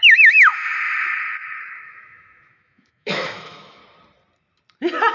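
Nias hill myna calling: a short, wavering high whistle, then a long breathy hiss that fades away, and a second shorter hiss about two and a half seconds in.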